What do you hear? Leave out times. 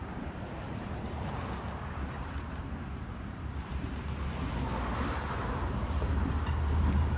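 Pacific Harbor Line diesel locomotive approaching at low speed and drawing alongside.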